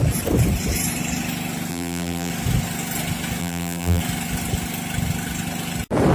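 A steady low hum of the engine running aboard a tugboat, heard on deck with rough low rumbling of surf and wind. Near the end it cuts suddenly to loud wind buffeting the microphone.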